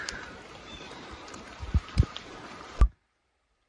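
Low handling thumps and steps on wet leaf litter over a faint steady hiss: two soft thumps near two seconds in, then a sharp click at about three seconds, after which the sound cuts off to dead silence.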